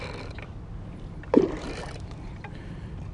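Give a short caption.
A hooked carp splashing and thrashing at the water's edge as it is played in on rod and reel, in a few separate bursts.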